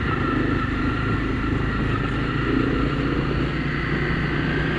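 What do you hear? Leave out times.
Honda CRF250 Rally's single-cylinder engine running as the bike rides a gravel forest track, with tyre and road noise.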